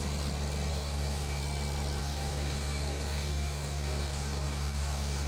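Fiat 480 tractor's diesel engine running steadily under heavy load as it drags a disc harrow through deep soil.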